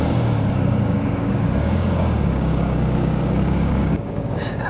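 Motorcycle engine running at low revs. Its note shifts about two seconds in, and it stops about four seconds in. A few short high chirps follow near the end.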